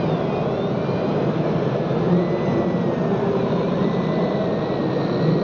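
Electric hydraulic pump of a 1/14-scale RC O&K RH6.6 excavator running while the arm and bucket dig soil: a thin whine that rises and falls in pitch, over a steady background din.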